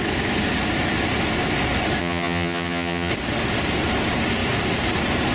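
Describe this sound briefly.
Steady rushing outdoor noise of heavy rain with distant highway traffic, with no single car or machine standing out.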